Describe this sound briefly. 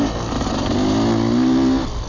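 Off-road motorcycle engine under way, its revs climbing and dropping again and again as the rider accelerates and eases off along a dirt trail.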